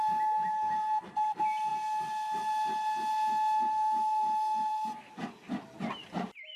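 Steam locomotive whistle blowing one long steady note, broken for a moment about half a second in, over the engine's rhythmic chuffing at about four beats a second. The whistle stops about four and a half seconds in, the chuffing goes on briefly, and short high chirpy sounds come in near the end.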